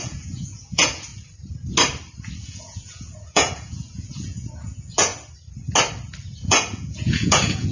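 Sharp knocks and taps, about eight of them at roughly one a second, from hand-binding the head of a grass-flower broom with needle and cord. A faint steady high whine runs underneath.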